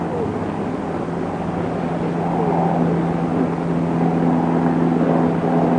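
A steady low hum of two held tones under a faint murmur of voices.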